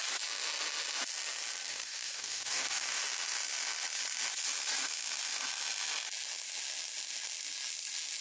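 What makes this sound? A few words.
welding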